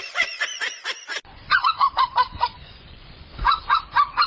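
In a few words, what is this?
barking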